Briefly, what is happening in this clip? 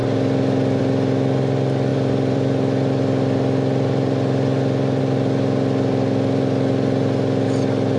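Cirrus SR22's six-cylinder piston engine and propeller droning steadily in flight, heard inside the cabin. It is loud and unchanging, with no change in pitch.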